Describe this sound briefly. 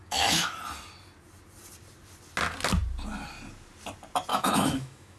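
A person in bed coughing several times.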